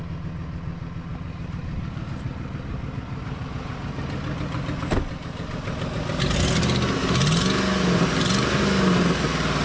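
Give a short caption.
2008 Ford F250 pickup's engine idling steadily, heard from inside the cab.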